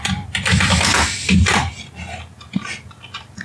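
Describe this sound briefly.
Computer keyboard being typed on in quick runs of keystrokes, with short pauses between the runs.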